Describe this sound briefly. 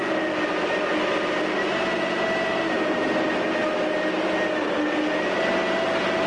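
Menck M260 cable-operated crawler excavator working: its diesel engine and drive run steadily under load.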